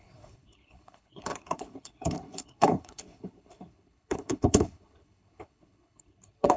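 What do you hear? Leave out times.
Clicks, knocks and short scraping bursts from fitting a plastic screw-in deck plate into a hole in a fibreglass boat.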